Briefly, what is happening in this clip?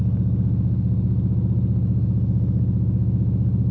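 Touring motorcycle engine running at a steady cruise, a low, even drone with the rush of air and road beneath it and no change in revs.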